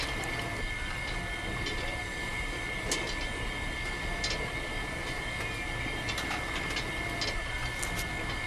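Small electric motor running steadily with a constant high whine and scattered light clicks.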